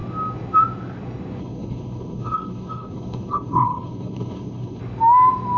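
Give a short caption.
A person whistling a slow, wandering tune in short phrases of held and gliding notes, over a steady low hum.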